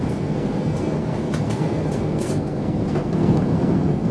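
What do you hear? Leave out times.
Steady in-flight cabin noise of an Airbus A350-900: a dense rumble of airflow and engines.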